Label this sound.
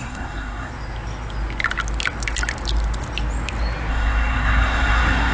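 glass bottle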